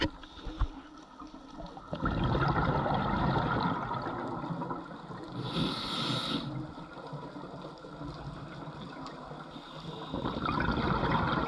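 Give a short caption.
A scuba diver's regulator breathing underwater: four short hissing inhales, each answered by a longer bubbling rush of exhaled air, in a slow steady cycle.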